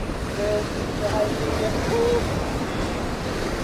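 Waves washing against the jetty rocks, a steady rushing noise, with wind buffeting the microphone.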